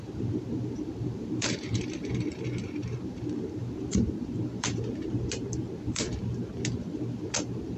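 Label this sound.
clicks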